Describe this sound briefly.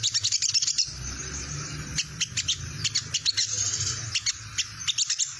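Olive-backed sunbird (sogon) giving its 'ngriwik' call.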